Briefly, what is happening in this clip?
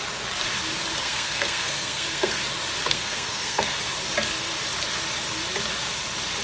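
Beef and broccoli sizzling in a nonstick wok as they are stir-fried: a steady frying hiss with scattered clicks and scrapes of the spatula and wooden spoon against the pan.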